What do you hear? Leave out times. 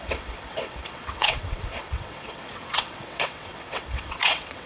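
A person chewing and biting food close to the microphone, with irregular sharp crunches and mouth clicks.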